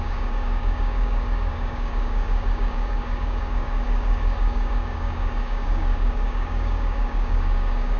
Bagnall Way, Reading, UK - Reading Railway Station
Early morning meditation at the eastern end of Reading railway station whilst waiting for a train. The ticking over of the train engine behind me masks more distant sounds, interrupted by male and automated female announcements, the metallic chirping and ringing of rails as a freight train slowly passes, pressure bursts and doors opening and closing. (Tascam DR-05 with binaural PM-01s)
6 October, 06:52